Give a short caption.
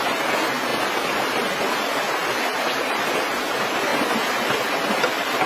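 Steady rushing of a fast-flowing stream over rocks.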